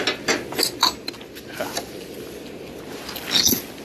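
Short crinkly clicks and rustles of food packaging being handled, a flurry in the first second and a louder crackle near the end: foam takeout containers and plastic bags picked up from a serving table.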